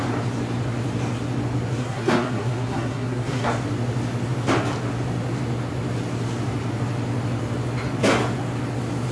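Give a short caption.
Steady low hum of commercial kitchen equipment.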